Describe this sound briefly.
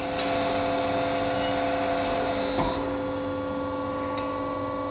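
Alligator HD510SAF semi-automatic bandsaw running free with a steady hum after breaking through the cut, while the saw head rises back up, with a few light clicks and knocks along the way.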